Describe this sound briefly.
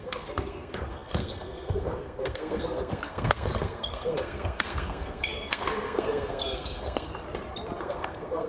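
Busy badminton hall: many short sharp racket hits on shuttlecocks and footfalls on the court floor from play on several courts, with voices carrying through the large echoing hall.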